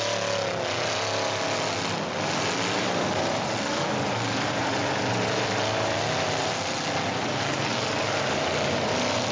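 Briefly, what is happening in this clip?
Several demolition derby cars' engines revving hard, their pitch rising and falling as the cars push and ram one another, with a few sharp bangs of impacts.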